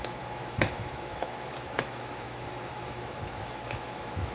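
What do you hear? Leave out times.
Small clicks and taps as fingers fit the charging-board cover into a phone's frame and press it down.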